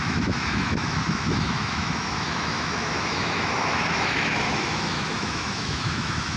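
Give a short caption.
Outdoor wind.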